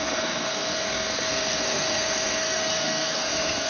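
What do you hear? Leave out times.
TIG welding arc on stainless steel tubing.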